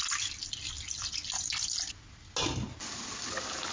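Spatula stirring chicken pieces in a stainless steel pan, with wet sizzling and scattered crackles of frying; a sharp knock about two and a half seconds in, then a softer steady hiss of the pan cooking.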